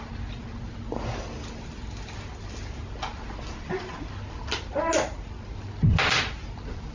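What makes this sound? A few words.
cat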